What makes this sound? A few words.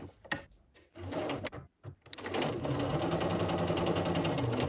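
sewing machine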